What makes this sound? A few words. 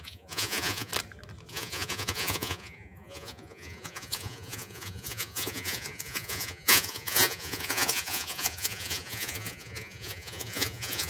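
plastic wrapper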